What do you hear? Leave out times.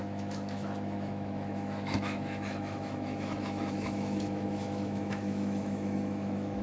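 Hoover front-loading washing machine running with wet laundry turning in the drum.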